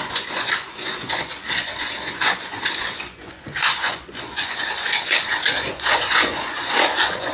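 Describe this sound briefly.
Latex modelling balloons rubbing and squeaking against each other as a long yellow balloon is twisted and locked onto a blue balloon, giving an irregular run of sharp squeaks and crackles.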